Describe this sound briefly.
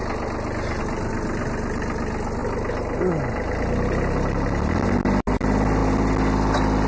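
1981 Kubota B7100's small three-cylinder diesel engine running steadily at idle.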